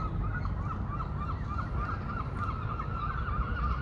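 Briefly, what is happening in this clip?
A flock of birds calling.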